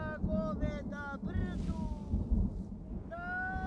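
A high-pitched voice calling out words to cattle in a chant of short held syllables, then one long held call near the end. A steady low rumble of wind on the microphone runs underneath.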